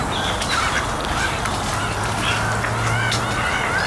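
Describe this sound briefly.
A flock of waterbirds calling: many short calls overlap and repeat.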